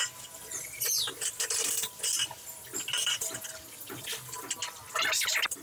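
Light-gauge steel C-channel clinking, knocking and scraping against a wall as it is handled and pressed into place: irregular short metallic knocks and rattles.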